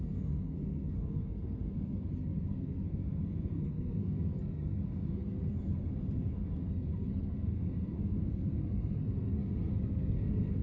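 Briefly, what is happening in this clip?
Cabin noise inside an Airbus A350 on the ground: a steady low rumble and hum from its Rolls-Royce Trent XWB engines at low thrust.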